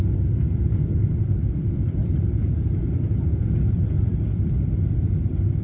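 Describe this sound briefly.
Steady low rumble of jet engines and rushing air heard inside an airliner cabin as it descends to land.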